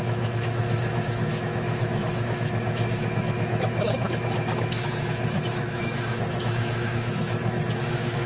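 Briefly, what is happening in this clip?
Ridgid oscillating spindle sander running with a steady hum as a small wooden workpiece is pressed against its spinning sanding sleeve to smooth the edges.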